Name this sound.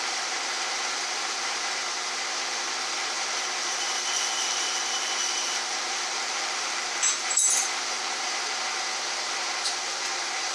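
power tool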